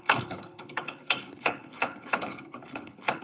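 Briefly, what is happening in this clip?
Hand ratchet clicking as it runs the nut onto a new sway bar end link stud.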